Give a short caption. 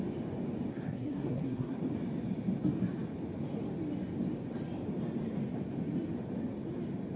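Chapra Express passenger coaches rolling past a platform: a steady rumble of steel wheels on the rails, with occasional sharp clicks.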